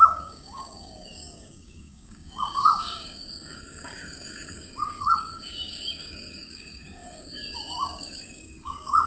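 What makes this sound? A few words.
bird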